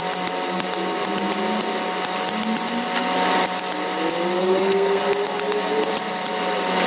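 Quick, light taps of a small hatchet chipping the edge of a flat piece of stone held in the hand, over a steady machine hum that wavers in pitch.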